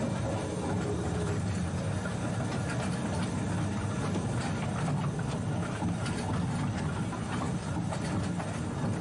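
Steady low drone from a small 2-foot-gauge locomotive running slowly, heard from its cab, with scattered clicks as the wheels cross rail joints and switches.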